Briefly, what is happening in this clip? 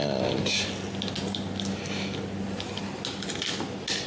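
Light, scattered clicks and clinks of brass garden-hose quick-connect fittings being handled and worked apart by hand.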